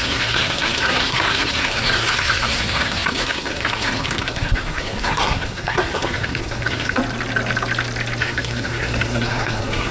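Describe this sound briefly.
Food sizzling and crackling in hot oil as it fries, over a steady low hum.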